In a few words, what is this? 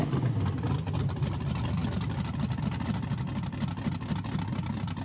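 car engine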